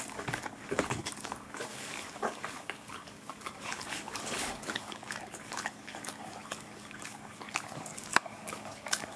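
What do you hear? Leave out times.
Welsh corgis chewing treats, a dense irregular run of sharp clicks from their mouths, over a faint steady hum.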